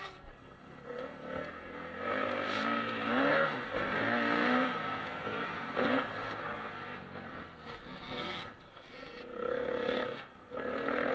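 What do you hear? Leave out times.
Dirt bike engine under hard acceleration on a dirt track, its pitch climbing over and over as it is shifted up through the gears, with two short drops in revs where the throttle is closed. Steady wind rush on the onboard camera underneath.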